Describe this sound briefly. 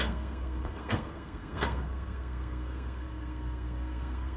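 Komatsu PC200 excavator's diesel engine running steadily under working load as the bucket digs at a tree's roots.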